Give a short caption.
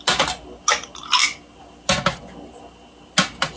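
Small glass dessert cups set down one at a time on a metal baking sheet, giving sharp clinks and knocks at irregular intervals.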